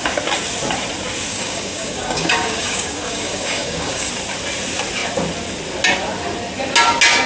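A metal spoon clinking against metal as spices are spooned over raw chicken in a large aluminium pot: one light clink about six seconds in, then two sharp ringing clinks about a second later, over steady kitchen noise.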